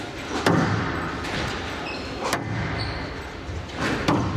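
Squash rally: sharp cracks of rackets striking the ball and the ball smacking the walls, four hits in all, echoing in a large hall.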